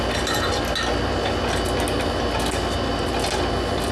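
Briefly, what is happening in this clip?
Scattered small metallic clicks and clinks as a key is worked in the lock of a Rhino gumball machine's metal lid and the lid is handled.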